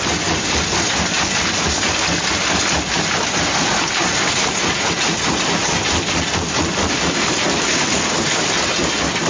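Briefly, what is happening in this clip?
Fintec 1107 mobile jaw crusher running under load, crushing limestone: a steady engine drone under a fast, even rattle of rock being fed and broken in the jaw.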